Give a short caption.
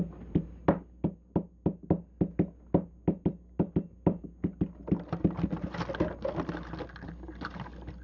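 Wooden mallet pounding Play-Doh on a tabletop. A few separate knocks come first.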